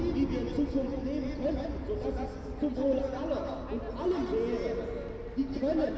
Marktplatz, Halle (Saale), Deutschland - echos of a Monday demonstration
Sound of a right wing party gathering (Montagsdemo) on Marktplatz, Halle. Only a few people are there, and what they say is hardly to understand because of the great echos between the church and surrounding houses. Trams also disturb their speeches periodically. It's cold and it rains
(Sony PCM D50, Primo EM172)
Halle (Saale), Germany, 24 October 2016, 19:45